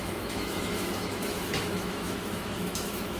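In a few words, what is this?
water tap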